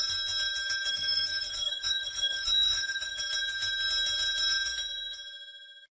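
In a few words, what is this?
altar bell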